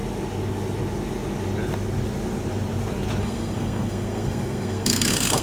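Hotpoint Aquarius TVHM 80 vented tumble dryer running, a steady motor hum with the drum turning a load of bed linen. About four and a half seconds in, a loud burst of noise is followed by a run of clicks as the timer dial is turned by hand.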